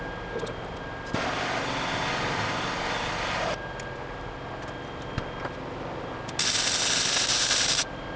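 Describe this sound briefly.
Wire-feed welder laying short weld beads.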